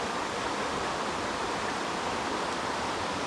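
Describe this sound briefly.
Creek water rushing steadily through a run, an even hiss with no breaks.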